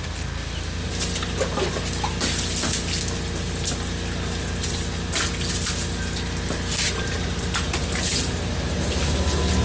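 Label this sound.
water splash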